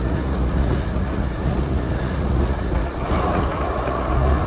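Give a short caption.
Wind rumbling on the microphone of a camera on a moving bicycle: a steady low rumble with road noise that holds throughout.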